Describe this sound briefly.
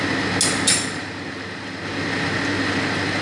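Steady running noise of a kitchen appliance.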